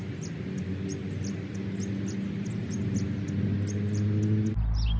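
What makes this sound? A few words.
bird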